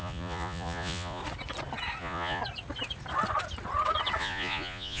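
Chickens clucking, a string of short calls in the middle stretch, over a steady low hum.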